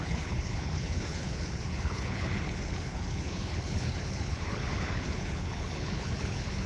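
Wind buffeting the microphone with a steady low rumble, over waves washing on a lakeshore.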